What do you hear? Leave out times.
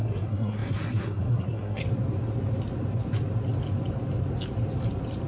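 Close-up chewing and crunching of crispy breaded chicken nuggets, with scattered small mouth clicks and smacks over a steady low hum.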